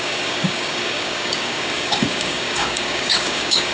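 A few faint, scattered clicks of a computer mouse against near-silent room tone.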